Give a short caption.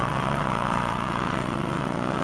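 Craftsman riding lawn tractor with a hydrostatic transmission, its engine running steadily as it drives through deep mud.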